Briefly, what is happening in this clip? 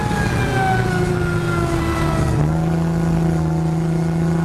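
Eaton M62-supercharged BMW 325i E36 Compact's M50B25 straight-six heard from inside the cabin, pulling in gear with the revs slowly climbing.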